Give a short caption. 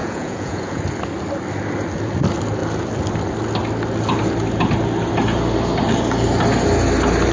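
Street noise heard from a moving bicycle.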